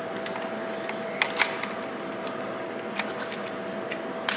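Hard plastic spring clamps being handled and worked open, giving a few sharp clicks and clacks: two about one and a half seconds in and a quick run near the end. A steady background hum runs underneath.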